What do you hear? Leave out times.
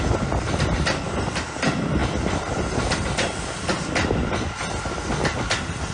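Keisei commuter train passing close by on the main line, its wheels clacking over rail joints in a steady run of clicks over a continuous rumble.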